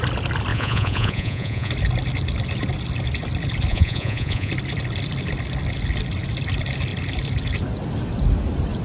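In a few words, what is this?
pouring water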